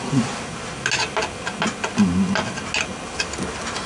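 Irregular light metallic clicks and ticks of a hand tool working a fitting on a BSA three-speed gearbox's outer cover, about eight in all, starting about a second in.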